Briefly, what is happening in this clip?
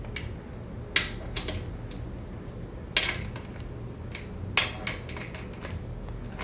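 Ratchet torque wrench clicking in short bursts, several times with pauses between, as main bearing cap bolts are snugged down on a Ford Modular V8 block.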